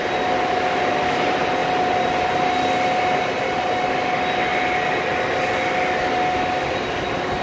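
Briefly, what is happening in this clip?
Concrete mixer trucks and a concrete pump running together: a loud, steady mechanical din with a constant high whine.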